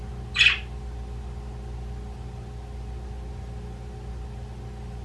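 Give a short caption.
Budgerigars chirping.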